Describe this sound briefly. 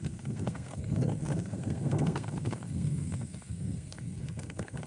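Hardtail mountain bike rolling fast down a rocky trail: a rapid, uneven clatter of knocks and rattles as the tyres and frame take the rocks and dirt, with a rumble of tyre noise.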